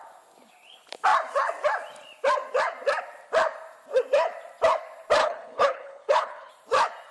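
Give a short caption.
Small hunting dog baying at wild boar.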